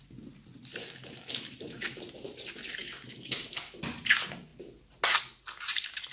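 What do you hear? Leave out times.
Scissors snipping into a squishy water-bead stress toy, with small squishing and crackling sounds and sharp snips.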